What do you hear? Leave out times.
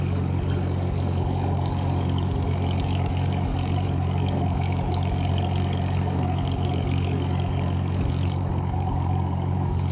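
The four-cylinder engine of a 1942 Farmall H tractor running steadily.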